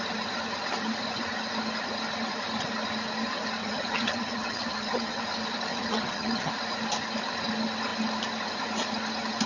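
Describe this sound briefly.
Steady hum with a hiss, dotted with a few faint light clicks and taps as the plastic keyboard case, membrane sheet and controller board are handled.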